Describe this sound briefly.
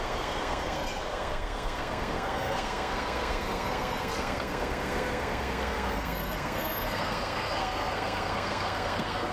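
Heavy diesel engine of a Caterpillar D7 crawler dozer running steadily with a deep rumble, with a few metallic knocks and clanks.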